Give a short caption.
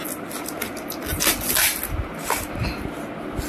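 Fingers picking at and peeling sealing tape off a cardboard food box, with paper rustling and small clicks and taps.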